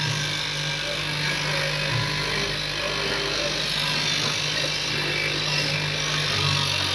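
Factory machinery running with a steady low hum over a noisy background; the hum shifts lower near the end.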